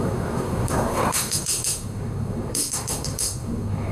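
Light metallic clicks and clinks of a folding knife's small parts being handled as it is taken apart. They come in two quick clusters, one about a second in and another a second and a half later.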